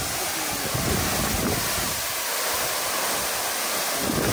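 Steady rush of a strong waterfall, with wind buffeting the microphone in gusts near the start and again near the end.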